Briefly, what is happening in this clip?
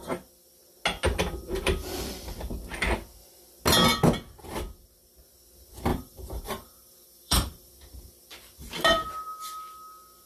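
Irregular metallic clanks, knocks and clinks as steel exhaust pipe and hand tools are handled and knocked together on a workbench.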